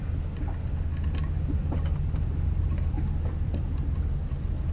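Scattered small metallic clicks and taps as the stainless terminal-box cover of an electric pump motor is handled and fitted over the wiring, over a steady low hum.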